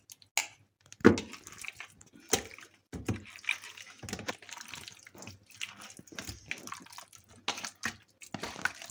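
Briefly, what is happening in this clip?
A metal spoon stirring and scraping a wet spice paste of red pepper flakes and thyme in a stainless steel bowl, with irregular wet squelches and clicks of spoon against the bowl.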